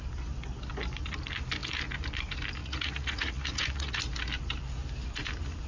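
Small, irregular clicks and taps of a hand screwdriver turning a screw into a mobility scooter's plastic handlebar console, with fingers handling the plastic parts, over a low steady hum.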